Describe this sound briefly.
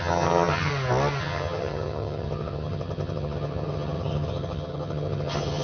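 Small two-stroke grass-trimmer engine, freshly rebuilt with a new piston and rings, running and blipped to high revs.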